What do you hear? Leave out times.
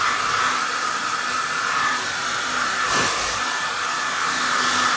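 Hair dryer running steadily: a constant rush of blown air with a thin high motor whine over it.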